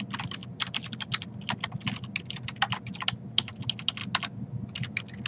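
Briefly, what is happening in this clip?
Typing on a computer keyboard: a run of quick, irregular key clicks as a file name is entered.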